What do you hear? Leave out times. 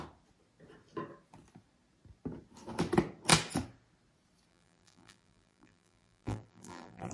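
Cardboard toy box being handled on a wooden tabletop.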